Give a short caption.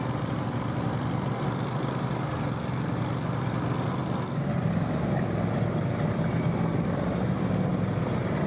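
Small engines of tracked amphibious 8x8 ATVs running steadily as the machines crawl through water and mud.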